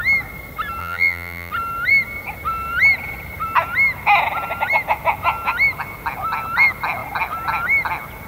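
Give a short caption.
A flock of birds calling in a field recording.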